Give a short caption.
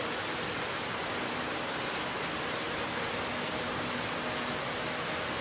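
Waterfall rushing steadily, a constant even noise of water falling over rock into a pool.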